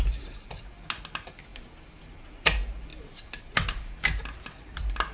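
Irregular sharp plastic clicks and knocks from handling the parts of a Jebao aquarium sump pump while its rubber seal gasket is swapped onto a spare pump, some with a dull low thump.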